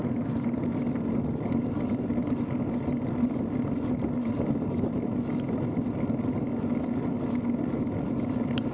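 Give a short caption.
Steady rush of wind on a bike-mounted camera microphone mixed with road-bike tyres running on asphalt.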